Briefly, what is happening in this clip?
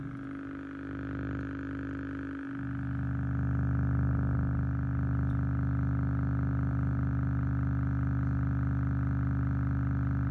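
A 4-inch subwoofer driver playing a low-frequency test tone at high cone excursion, a steady buzzing tone.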